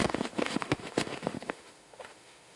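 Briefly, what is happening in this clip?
Knocks and rustling from handling at a wire guinea pig cage.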